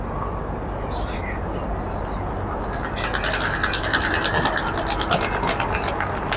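Birds chirping in a quick run of short, high chirps that starts about two and a half seconds in, over a low steady background hum.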